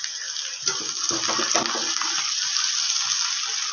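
Chow mein noodles being stirred and tossed with a steel spatula in a hot kadai, with a steady sizzle of frying and a few knocks and scrapes of the spatula against the pan about a second in.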